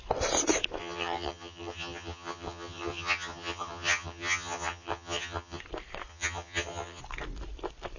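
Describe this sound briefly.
Close-miked mouth sounds of a person eating sea snails in sauce: a continuous run of small wet clicks and smacks of biting and chewing.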